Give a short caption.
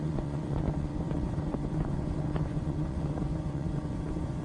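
Outboard motor on a small aluminium boat running at a steady cruising speed, one even engine tone that holds throughout.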